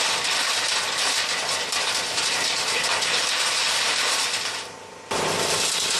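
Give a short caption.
Truck-mounted wood chipper running, its engine droning steadily, with several loud grinding surges as branches go through the chipper.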